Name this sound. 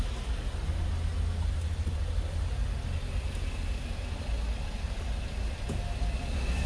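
car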